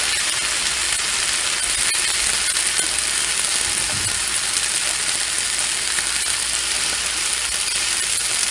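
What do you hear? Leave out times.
A cheeseburger sizzling steadily in a nonstick frying pan as it is reheated.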